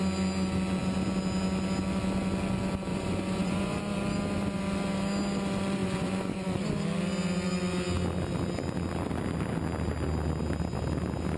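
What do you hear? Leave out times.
Quadcopter's electric motors and propellers humming right at the onboard camera's microphone, a steady pitched whine.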